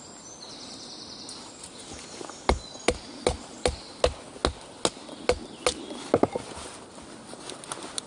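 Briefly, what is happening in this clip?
A wooden baton strikes the spine of a Mora 510 knife, driving its thin 2 mm blade down through short lengths of wet conifer wood to split them.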